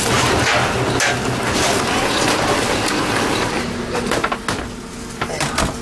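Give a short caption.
Electric stainless steel vegetable shredder running with a steady hum while shredded cabbage and the plastic bag catching it crackle and rustle.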